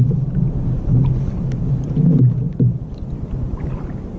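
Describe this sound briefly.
Water slapping and sloshing against the plastic hull of a Hobie fishing kayak on a choppy sea, uneven and low, with a few sharp knocks.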